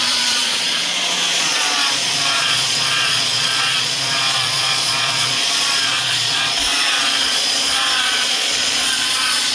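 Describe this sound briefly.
Power sander running against a log wall.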